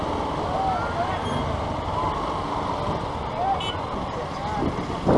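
Vehicles idling in a stopped traffic jam: a steady low engine noise, with faint voices of a crowd behind it and a couple of brief louder bursts near the end.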